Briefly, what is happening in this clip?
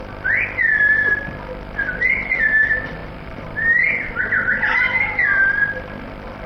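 Whistling in short repeated phrases of quick, high notes that slide up and down, with brief pauses between the phrases.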